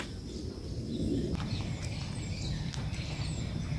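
Outdoor ambience: a low steady rumble with a few faint, short, high bird chirps, and a single click or footstep near the start.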